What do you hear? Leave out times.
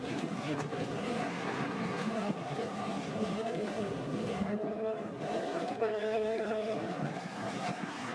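A car cruising at motorway speed, heard from inside its cabin.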